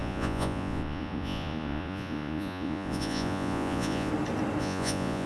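A few faint, scattered clicks and light taps as a scooter's CNC clutch bell is handled and fitted over the clutch, over a steady low hum.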